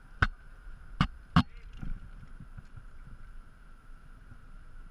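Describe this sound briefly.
Wind buffeting the microphone of a camera worn while rappelling down a high-rise.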